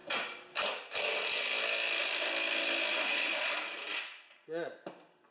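Cordless power tool driving a half-inch socket on a bolt of a snowblower's auger housing: a few short bursts, then one steady run of about three seconds that stops near four seconds in. The bolt does not come loose, because it has been cut off.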